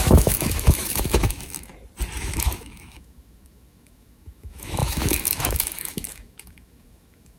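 A large diamond-painting canvas and its clear plastic cover film crinkling and rustling as it is lifted and bent, in three bursts separated by silent gaps, the loudest at the start.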